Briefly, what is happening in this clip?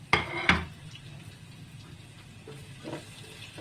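Chopped garlic sizzling faintly in a little oil in a nonstick frying pan over a very low flame.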